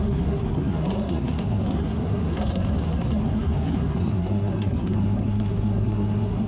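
Scania K340 coach's engine and ZF gearbox under way, heard from inside the passenger cabin: a steady drone, its tone shifting slightly about two-thirds of the way through, with light rattles over it.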